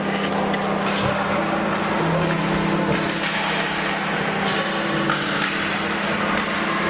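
Ball hockey sticks clacking against the ball and the concrete floor, a few sharp knocks ringing in a large echoing rink over a steady low hum.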